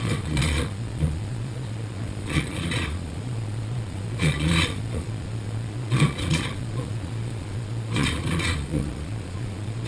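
Short metallic strokes from a wrench turning a cartridge extraction tool on a stuck Moen Positemp shower valve cartridge: six strokes, about one every two seconds, over a steady low hum.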